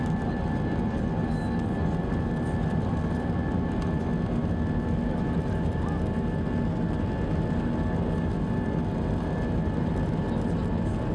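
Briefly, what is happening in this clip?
Airbus A320 jet engines running, heard from inside the cabin: a steady loud rumble with a high engine whine, as the airliner rolls along the ground.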